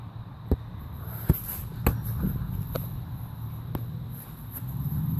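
A football being tapped with the foot: five short sharp knocks about a second apart, over a steady low rumble on the microphone.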